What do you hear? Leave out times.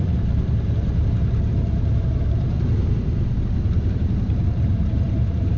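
Harley-Davidson V-twin motorcycles running.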